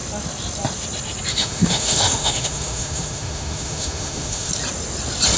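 Mostly near silence, with faint crackles about two seconds in and a louder burst of crackling and rustling near the end: a pug chewing and rolling in dry grass stalks.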